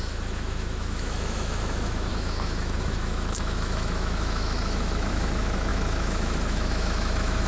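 Hyundai Porter II truck's engine idling steadily, slowly getting louder as the microphone comes closer. A single short high tick sounds about three seconds in.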